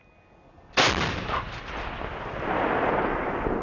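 A towed artillery field gun firing a single round about a second in: a sudden loud blast followed by a long rolling rumble that swells again and lingers before fading.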